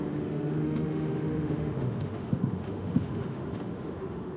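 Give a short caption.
Car engine and road noise heard from inside the cabin while driving, a steady low hum.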